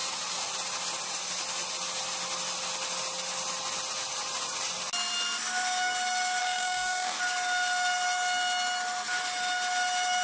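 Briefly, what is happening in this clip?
CNC router spindle running with its bit cutting into hardwood, a steady high-pitched whine over the hiss of the cut.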